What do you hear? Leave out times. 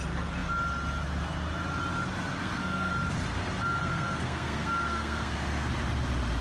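Semi truck's diesel engine running steadily while its hydraulic hoist raises a half-round end-dump trailer body.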